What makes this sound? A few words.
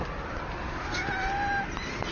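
cat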